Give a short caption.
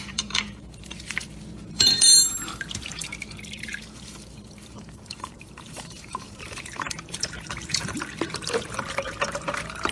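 Engine oil dripping and trickling from a BMW R1200RT's sump into a drain pan.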